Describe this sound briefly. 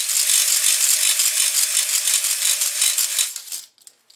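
Blade hone spun by a power drill inside a two-stroke cylinder bore: a loud grinding whir with a fast, even chatter, re-scratching the bore so new rings can seat after a light seizure.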